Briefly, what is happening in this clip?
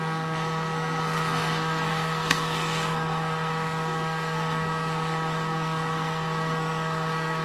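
Hot-air rework station's handpiece fan running with a steady hum while heating the circuit board to desolder an IC, with a few faint clicks.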